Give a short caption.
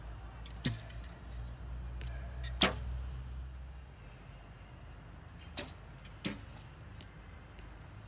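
Recurve bows being shot: sharp snaps of the string on release.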